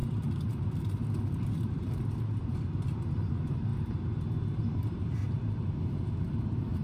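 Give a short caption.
Airliner cabin noise heard from a window seat on approach to landing: a steady low rumble of the jet engines and rushing air, with no change in level.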